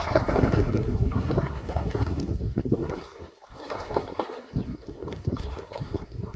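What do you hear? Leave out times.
Hooked carp thrashing and splashing at the surface of shallow water close to the bank.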